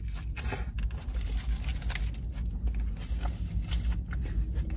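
Eating a lettuce-wrapped burger: irregular crisp crackles and crunches from the lettuce and its wrapper as it is bitten and handled.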